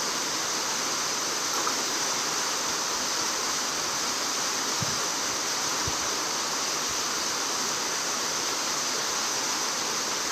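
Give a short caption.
Steady, even outdoor background hiss with no speech, broken only by a faint click or two.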